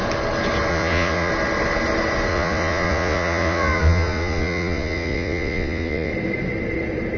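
Steady hum of a running heat-pump unit with its blower on a variable-frequency drive, carrying several steady tones. About three and a half seconds in there is a short low thump, after which some of the tones slide down in pitch and the sound eases off slightly.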